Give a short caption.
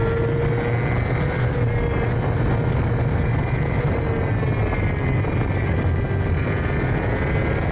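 Racing sidecar's engine running hard, its pitch slowly rising and falling as the engine speed changes.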